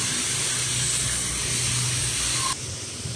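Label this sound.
plastic lid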